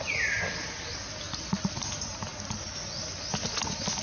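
Macaque monkeys at play: one short high squeal falling in pitch about half a second in, then a few sharp knocks and taps scattered through the rest.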